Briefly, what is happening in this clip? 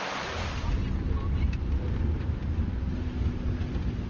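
Steady hiss of rushing water in a cave, loud and unbroken.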